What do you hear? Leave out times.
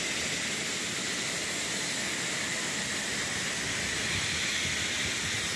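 Standing steam locomotive letting off steam.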